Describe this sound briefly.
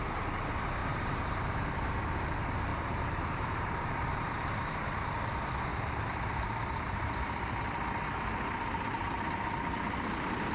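2008 International 7600 dump truck's diesel engine running.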